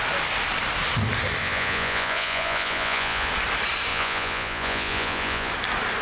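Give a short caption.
Ice hockey game in an indoor rink.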